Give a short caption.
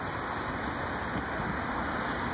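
Wind rushing over a handheld phone's microphone while riding a bicycle.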